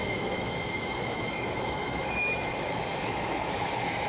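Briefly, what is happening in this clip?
A JR East 185 series electric train pulling into a station platform, its running noise growing louder as it comes alongside, with a thin high squeal as it slows.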